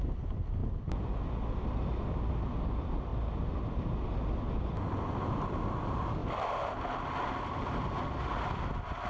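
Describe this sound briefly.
Nissan 200SX S13's turbocharged CA18DET four-cylinder engine running as the car drives, with wind buffeting the outside-mounted microphone.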